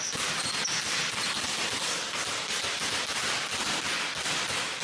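Several basketballs being dribbled on a hardwood court, irregular overlapping bounces ringing in a large hall.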